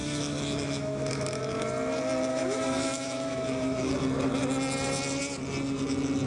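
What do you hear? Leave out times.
Motorcycle engine heard from on board while riding, holding steady cruising revs with a few small rises and dips, over wind rush.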